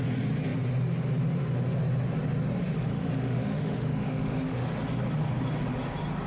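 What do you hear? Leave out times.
Class 68 diesel locomotive pulling away under power: a deep, steady engine drone with a faint high whine that rises slowly in pitch.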